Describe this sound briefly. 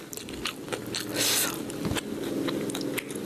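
A person chewing and biting food right at a clip-on microphone, with many short crunches and wet mouth sounds.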